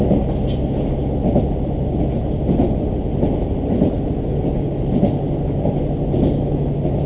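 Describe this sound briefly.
A diesel railcar running along the line, heard from inside the cabin.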